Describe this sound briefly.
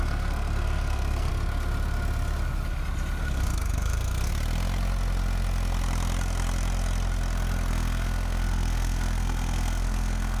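Mahindra Arjun 555 tractor's four-cylinder diesel engine running loud and steady under load as it hauls a loaded trolley through deep mud.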